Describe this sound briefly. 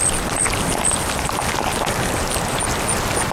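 Footsteps on crusty, gravelly sinter ground: irregular soft crunches and clicks, no steady rhythm.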